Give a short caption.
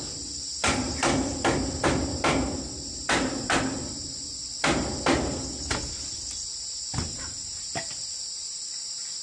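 Hammer blows on the wooden plank wall.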